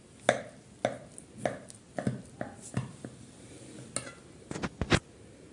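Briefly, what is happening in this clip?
Table knife cutting through a soft cake and knocking and scraping against the ceramic plate beneath it.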